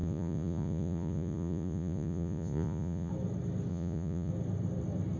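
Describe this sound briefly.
Diesel locomotives of an approaching freight train, a KCSM GE Evolution-series and EMD pair, heard as a low steady rumbling drone from far off.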